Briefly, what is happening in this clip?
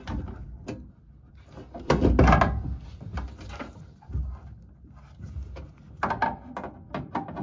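Irregular knocks, clicks and rubbing as furnace parts and a flexible hose are handled and fitted inside the cabinet.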